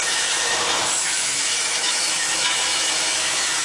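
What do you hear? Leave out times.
Five-axis CNC router's spindle milling wood: a continuous hiss of cutting with a steady high whine.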